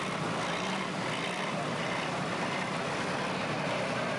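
International Harvester 86-series super stock pulling tractor's turbocharged diesel engine running flat out under load, pulling down the track. The sound is loud and steady, with no break.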